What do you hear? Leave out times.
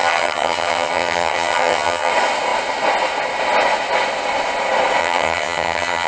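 Handheld plasma cutter cutting a steel sheet. After a couple of sharp clicks.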